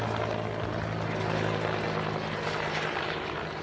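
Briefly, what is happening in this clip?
Military-type helicopter flying over low, with a steady rotor beat and engine tone.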